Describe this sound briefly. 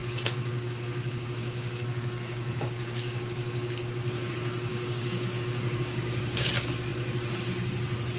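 A steady low machine hum, with scattered light rustles and taps.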